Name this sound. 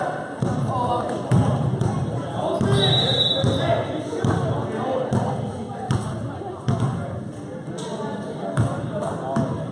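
basketball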